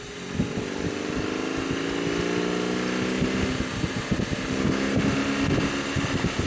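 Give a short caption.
BMW R18 Transcontinental's big boxer twin engine running under way in third gear, with wind buffeting the microphone in short gusts throughout.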